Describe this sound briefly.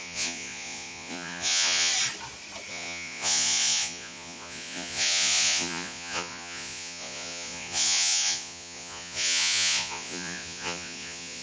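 Automatic wire cut-strip-crimp machine cycling.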